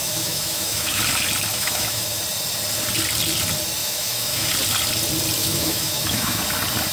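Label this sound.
sink tap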